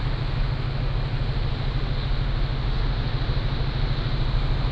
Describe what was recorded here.
Sound of the waves, Small fishing village, In front of the temple, Facing the sea